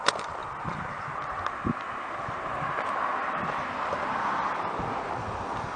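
Handling noise of a video camera being lifted off its tripod and carried: a sharp click near the start, a few soft knocks, and a steady rushing hiss.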